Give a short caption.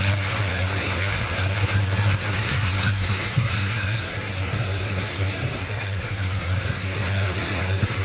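Pit bike's single-cylinder engine under way, its pitch climbing through each gear and dropping back at the shifts.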